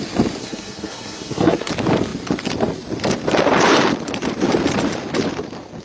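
Cyclone wind gusting across the phone microphone in irregular blasts, the strongest about three and a half seconds in.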